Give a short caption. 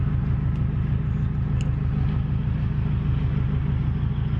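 Turbocharged Subaru's flat-four engine running, heard inside the cabin as a steady low drone.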